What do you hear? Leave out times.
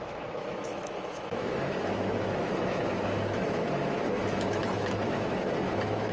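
Kubota MZ755 tractor's diesel engine and drivetrain running, heard from inside the closed cab, with a steady hum and mechanical rattling.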